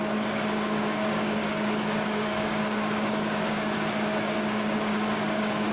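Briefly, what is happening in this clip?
MIG welder laying a row of tack welds on a steel body patch.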